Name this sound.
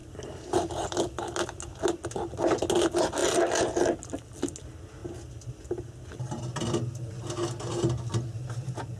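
kitchen utensils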